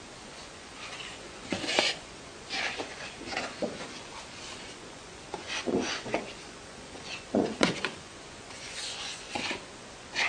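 Stiff pages of a photobook being turned and unfolded by hand: a series of short, soft paper swishes and rustles, with a sharper flick of paper about two-thirds of the way through.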